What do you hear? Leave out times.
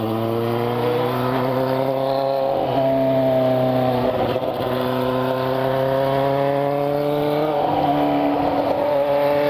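Yamaha FZ6's inline-four engine running steadily at road speed, its pitch drifting slowly up and down with the throttle.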